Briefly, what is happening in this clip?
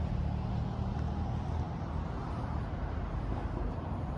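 Steady low rumble of road traffic in outdoor city ambience.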